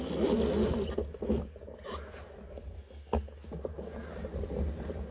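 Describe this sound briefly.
1500 W e-bike ridden off-road: a wavering motor whine that rises and falls in pitch over heavy wind rumble on the microphone.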